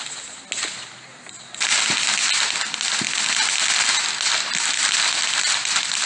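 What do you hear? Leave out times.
Fireworks crackling close to the ground: a dense stream of rapid small pops and crackles.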